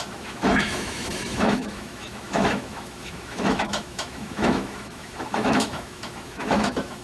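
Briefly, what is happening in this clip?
Maytag washing machine washing a load.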